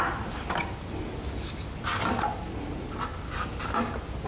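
Hands handling the black plastic water trough of a Tormek T-8 wet sharpener: a few light clicks and scrapes of plastic at irregular intervals.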